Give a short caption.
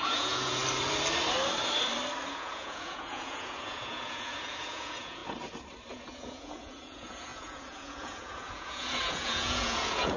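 RGT EX86190 LC76 1/10-scale RC crawler driving over gravel: its 550 electric motor and two-speed gearbox whine, rising and falling with the throttle, over the crunch of its tyres on the stones.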